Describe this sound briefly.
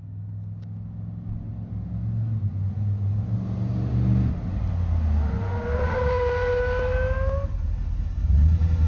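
Lifted Dodge pickup truck's engine running and revving, fading in and growing steadily louder.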